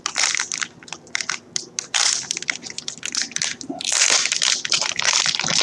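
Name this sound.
foil wrapper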